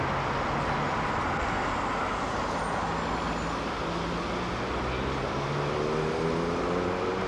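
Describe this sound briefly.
Town-centre street traffic: a steady noise of passing cars.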